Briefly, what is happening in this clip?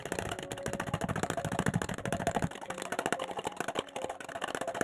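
An egg being beaten by hand in a plastic measuring jug, the utensil clattering rapidly and continuously against the jug's sides.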